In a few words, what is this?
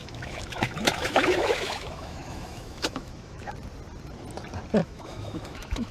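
water splash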